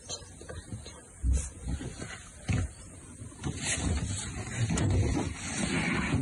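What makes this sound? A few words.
handling noise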